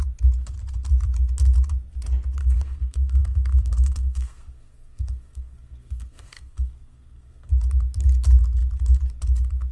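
Typing on a computer keyboard: rapid key clicks with dull thumps under them. It stops for about three seconds midway, then the typing starts again.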